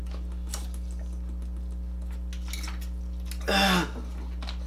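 Fork clinking and scraping against plastic bowls while eating noodles, over a steady low electrical hum. About four seconds in there is a brief, louder mouth sound.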